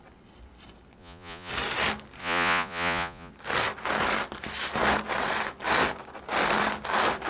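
Serrated bread knife sawing back and forth through a baked bagel's crisp crust, a run of rasping strokes about two a second that starts about one and a half seconds in.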